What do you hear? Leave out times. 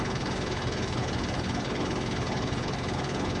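Rally car's engine idling steadily with the car at a standstill, heard loud from inside the cabin.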